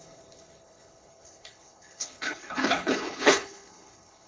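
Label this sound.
mains hum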